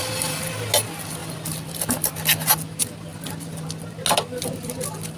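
A bundle of lemongrass stalks being handled and set down on a countertop: scattered taps, rustles and clicks, the sharpest about half a second in and the loudest about four seconds in, over a faint steady hum.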